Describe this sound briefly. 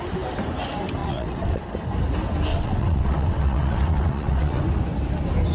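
Busy street sounds: vehicle engines running with a steady low rumble, traffic noise and the voices of people around.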